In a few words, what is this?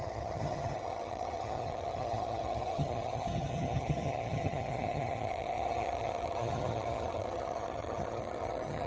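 RC truck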